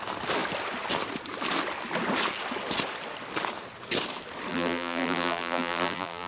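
Outdoor walking ambience at the seaside: a steady rushing noise with irregular footsteps and small knocks.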